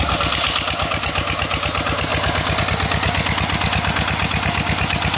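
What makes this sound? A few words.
tractor engine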